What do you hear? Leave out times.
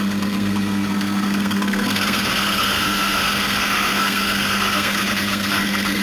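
Metal lathe running with a steady motor hum while a large twist drill in the tailstock cuts into a spinning steel bushing.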